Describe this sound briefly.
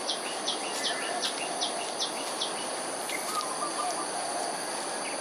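Outdoor dawn ambience: a steady high-pitched insect drone.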